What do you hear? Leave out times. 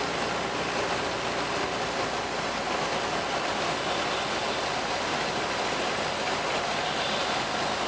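Cessna light aircraft's engine and propeller heard inside the cabin: a steady, loud drone with the rush of air over the airframe mixed in.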